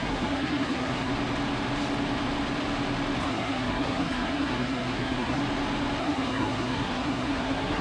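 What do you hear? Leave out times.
A steady hum with hiss, unchanging throughout, with one low tone standing out.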